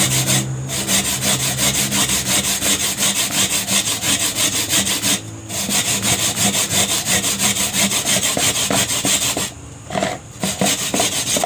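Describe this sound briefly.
Coconut flesh being grated by hand on a long flat metal grater: a steady run of rapid rasping strokes, broken by a few short pauses.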